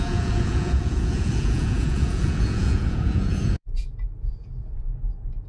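Freight train rumbling past on the tracks. About four seconds in it cuts off suddenly to the quieter, steady low road noise inside a moving car.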